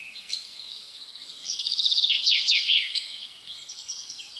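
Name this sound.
bird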